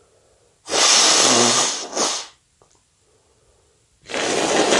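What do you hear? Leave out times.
A person with a cold breathing heavily right at the microphone.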